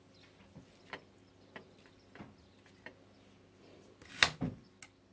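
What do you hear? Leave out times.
Metal spoon scraping and knocking against a metal cake pan while scooping frozen raspberry ice cream: a run of separate clinks and scrapes.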